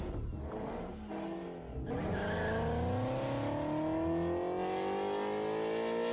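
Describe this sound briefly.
Lamborghini Gallardo's V10 engine rumbling low.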